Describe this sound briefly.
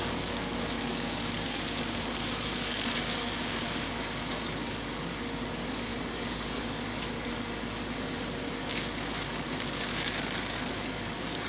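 Volvo 150 wheeled excavator running a hydraulic flail mulcher head: a steady engine-and-rotor hum, with rushing noise swelling several times as the spinning head chews into brush and saplings.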